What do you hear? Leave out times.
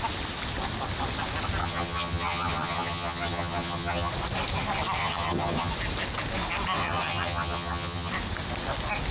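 A flock of greylag geese honking and calling.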